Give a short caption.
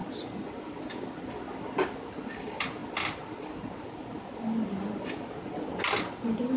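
Scattered sharp clicks and taps of ring light and tripod stand parts being handled and fitted together. There are about five clicks.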